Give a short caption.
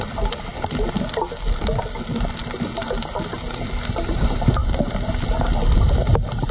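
Underwater ambience picked up by an action camera in its housing: a steady low rumble of moving water thick with small crackles and clicks.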